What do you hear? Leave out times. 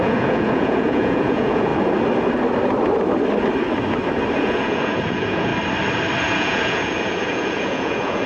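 Falcon 9 first stage's nine Merlin engines firing during ascent.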